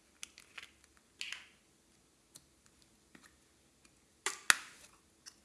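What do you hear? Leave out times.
Clear orange slime being pulled out of its plastic jar and squeezed in the hands: irregular sticky clicks and wet pops, with a few sharper, louder ones.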